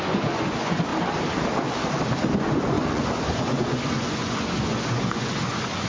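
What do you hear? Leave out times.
Heavy downpour of rain hissing steadily.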